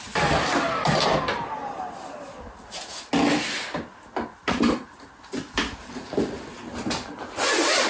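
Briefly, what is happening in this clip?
Suitcases being handled and moved by hand: irregular rustling, scraping and knocking with short pauses.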